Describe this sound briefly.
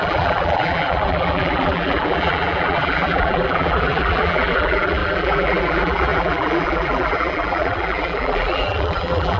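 F-15 fighter jet's engines whining with steady high tones and a building rumble.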